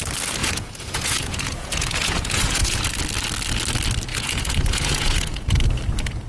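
Clear plastic zip-top bag crinkling and rustling in the hands as it is opened and a piece of brined salmon is worked out of it.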